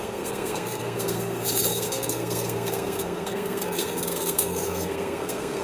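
Steel band-saw blade clinking and scraping against the sawmill's wheel and guard as it is fitted by hand. There are light metallic clicks about a second in and again near the end, over a steady background hum.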